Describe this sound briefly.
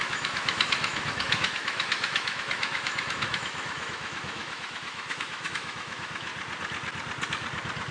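An engine runs with a steady, fast firing rhythm.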